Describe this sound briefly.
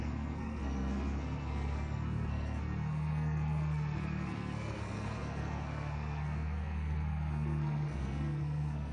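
Fiat Hitachi FH300 excavator's diesel engine running under hydraulic load as the boom and bucket are raised and lowered.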